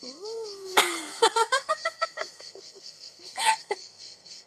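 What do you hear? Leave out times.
Insects chirping steadily in a fast, even pulse.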